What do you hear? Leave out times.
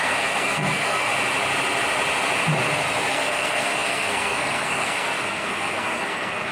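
Wet grinder running steadily, grinding idli and dosa batter.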